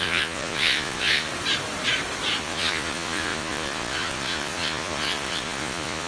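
Japanese macaques giving a run of short, harsh, high-pitched screeching calls, about two or three a second, thinning out after about three seconds, over the steady rush of a river.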